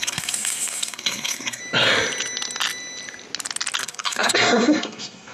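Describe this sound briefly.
Irregular clicks, knocks and crunching from hands handling and squeezing a tomato right against the microphone.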